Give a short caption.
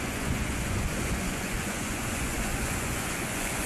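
Sea surf breaking and washing over boulders in a steady rush of water, with gusts of wind buffeting the microphone.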